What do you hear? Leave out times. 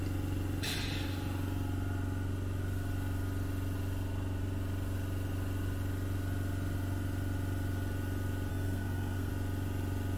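Steady mechanical hum of workshop machinery.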